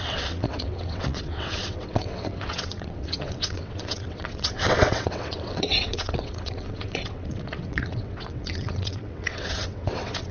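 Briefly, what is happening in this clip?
Close-miked eating of spicy Korean instant noodles from a fork: chewing and noodles being slurped in now and then, with the fork clinking and scraping on the plate.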